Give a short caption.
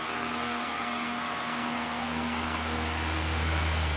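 Metal-bladed floor fan with a chrome wire grille running at speed: a steady motor hum under a loud rush of air.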